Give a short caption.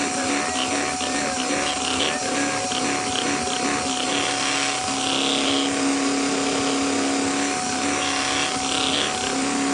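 Electric hand mixer running at high speed with a steady motor hum, its beaters whipping egg whites into meringue in a glass bowl.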